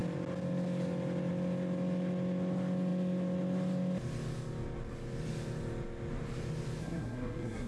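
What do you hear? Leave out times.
Boat engine running at speed, heard from inside the closed pilothouse cabin with hull and water noise.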